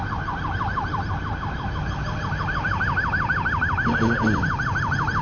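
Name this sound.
siren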